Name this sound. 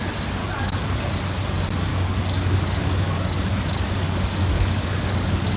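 cricket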